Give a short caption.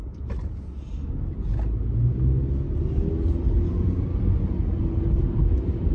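Car road noise heard from inside the cabin.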